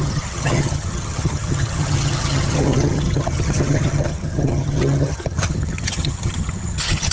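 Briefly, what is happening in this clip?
Rushing water of a river rapid under a paddle board, heavily overlaid by wind buffeting on the microphone, with a few short sharp splashes or knocks.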